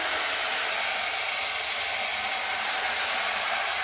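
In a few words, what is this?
machinery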